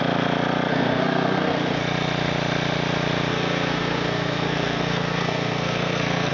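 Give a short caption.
5 hp Briggs & Stratton single-cylinder lawnmower engine running on a motorized bicycle.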